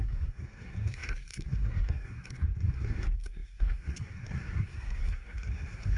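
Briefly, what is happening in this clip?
Cross-country ski sliding and scraping over packed snow in classic strides, the swish swelling and dropping with each stride, with a heavy rumble and occasional knocks from the boot-mounted camera.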